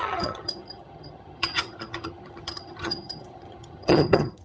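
Small benchtop milling machine's spindle motor winding down with a falling whine after being switched off, then scattered clicks and knocks as the milled track is freed from the machine vise, with a louder clatter about three and a half seconds in as it is lifted out.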